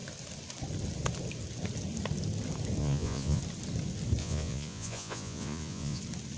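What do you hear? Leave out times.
Light rain with scattered drops ticking.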